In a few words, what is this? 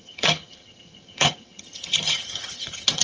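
slime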